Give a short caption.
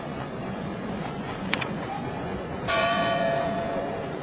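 OO gauge model train running along the layout's track, a steady rumble of motor and wheels.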